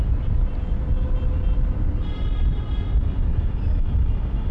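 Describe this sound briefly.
City street traffic: a steady, dense rumble of passing vehicles.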